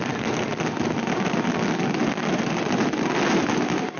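Fireworks finale barrage: many shells bursting in quick succession, merging into one continuous loud crackle. It eases slightly near the end.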